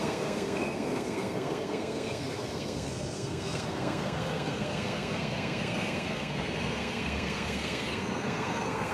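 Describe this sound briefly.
Open-top heritage tram running along street track, its steel wheels rumbling and clattering on the rails in a steady, continuous noise.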